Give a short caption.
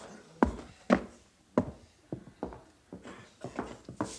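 Footsteps and irregular knocks on the wooden floor and bunks of a barracks, with shuffling and rustling, from a film soundtrack.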